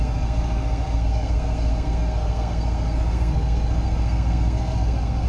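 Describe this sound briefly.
Turbocharged flat-four engine of a 1995 Subaru Impreza WRX running, heard from inside the cabin, with a steady whine over the low engine hum.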